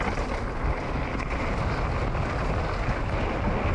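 Steady rush of wind noise on the action camera's microphone over a mountain bike's tyres rolling across wooden boardwalk planks. It rises sharply about a quarter second in, as the front wheel reaches the wood.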